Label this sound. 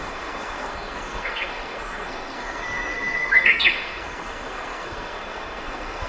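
bird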